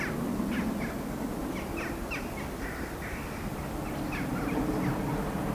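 Birds calling in short, sharp, falling calls, several a second, over a low rumble that swells near the end.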